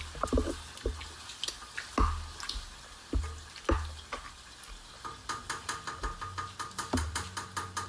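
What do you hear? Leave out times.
Stone pestle grinding and pounding roasted tomatoes and chiles in a volcanic-stone molcajete.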